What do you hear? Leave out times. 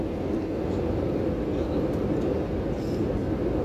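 Steady jet engine and airflow noise inside an airliner cabin, heard from a window seat beside the engine during the approach. It is an even, low rumble that holds at one level throughout.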